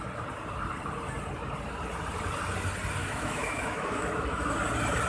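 Road traffic passing close (a bus, a jeepney and a motorcycle) mixed with a CKD Tatra light-rail train running along the adjacent elevated-side track. The noise grows steadily louder as a bus draws near.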